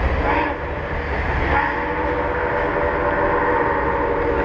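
Passenger cars of a steam excursion train rolling across a trestle bridge: a loud, steady rumble with several held tones running through it. The deepest part of the rumble eases about two seconds in.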